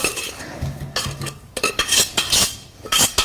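A spoon scraping and clinking against a stainless steel pot as boiled potatoes are scooped out into a metal food mill, in a string of irregular clatters.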